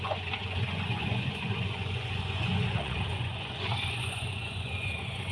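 Pickup truck engine idling steadily, a low rumble, with a steady high-pitched buzz above it.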